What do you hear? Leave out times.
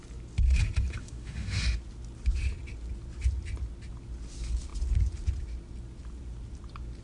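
Handling sounds of lab work: irregular low thumps and light clicks as a gloved hand lowers a small acrylic cylinder into a water-filled graduated cylinder and handles the glassware. A faint steady hum runs underneath.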